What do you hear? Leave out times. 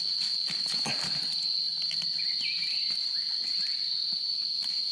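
Insects keeping up one steady, unbroken high-pitched drone.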